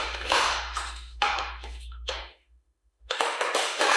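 Plastic handling noise as AA batteries are fitted into a trash can lid's battery compartment: rustling and scraping, then after a short gap a quick run of small clicks and taps.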